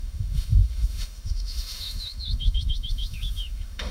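A songbird sings one phrase starting over a second in: a quick run of high notes, then a string of slurred notes that step down in pitch to a lower ending. Underneath is a faint, uneven low rumble.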